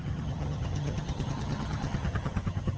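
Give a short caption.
Diesel engine of a loaded earth-hauling công nông (small Vietnamese farm dump truck) chugging past at close range.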